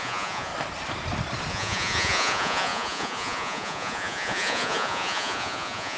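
4WD electric RC buggies with 13.5-turn stock brushless motors racing: high motor whine rising and falling in pitch as the cars accelerate and slow, over a steady hiss.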